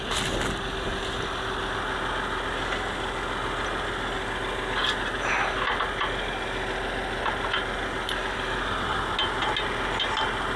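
Oliver 1955 tractor engine idling steadily. From about five and a half seconds in come a handful of short, sharp metal clicks as gloved hands work the pins and clips on the stalk chopper's frame.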